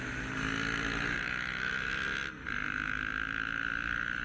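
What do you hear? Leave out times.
Onboard sound of a Honda CB300 motorcycle engine at track pace, its revs repeatedly rising and falling through the corners, with heavy wind noise on the microphone.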